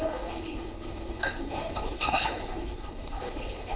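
Metal fork clinking against a ceramic plate twice, a sharp tap about one and a half seconds in and a ringing clink a moment later.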